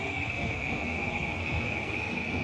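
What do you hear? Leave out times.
JR E235 series electric multiple unit pulling out of an underground station. Its traction motor whine rises in pitch as it gathers speed over the running rumble of the wheels.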